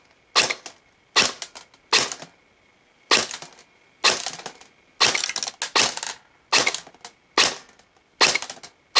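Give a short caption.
Ares Amoeba airsoft electric gun fitted with a 3D-printed air nozzle, firing about thirty single shots through a chronograph.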